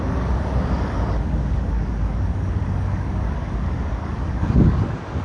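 Outdoor city ambience: a steady low hum of distant traffic. Near the end comes one brief, loud low thump, like a gust of wind hitting the microphone.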